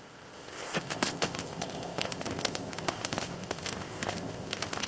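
Newly lit kindling fire of dry twigs and pine cones catching and crackling, with many sharp pops from about a second in.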